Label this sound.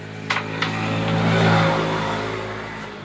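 vehicle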